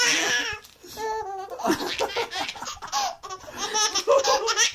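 Baby laughing in repeated bursts of belly laughter, with a brief pause about a second in.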